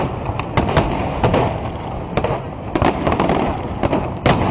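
Aerial firework shells bursting in a dense barrage: many sharp bangs at irregular intervals, sometimes several in quick succession, over a continuous rumble of overlapping bursts.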